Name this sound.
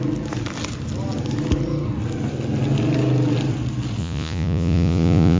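motorcycle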